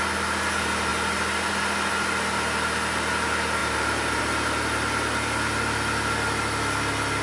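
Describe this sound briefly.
A 2002 Pontiac Grand Prix GT's 3.8-litre 3800 Series II V6 idles just after starting, its speed easing down from a fast idle, with a steady high whine running over the engine sound.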